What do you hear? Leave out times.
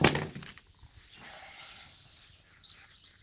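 Light metal clicks and scraping from a small hand tool working at the packing rings of a telescoping dump-trailer hydraulic cylinder ram.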